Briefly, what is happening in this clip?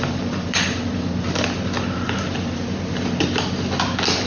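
Scissors snipping, cutting a paper bag free from a magazine cover, with light paper rustling between the cuts. A few sharper snips stand out.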